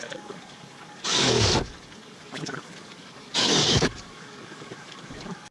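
Cordless drill boring through the thin sheet metal of a Jeep Wrangler JK hood, opening up small pilot holes. It runs in two short bursts of about half a second each, roughly two seconds apart.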